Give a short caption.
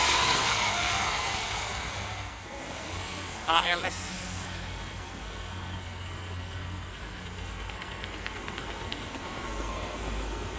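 Steady highway traffic, with a coach bus passing close at speed.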